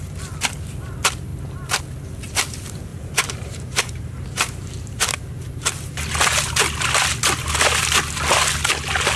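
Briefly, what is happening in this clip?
Hands slapping and splashing muddy water in a small hole.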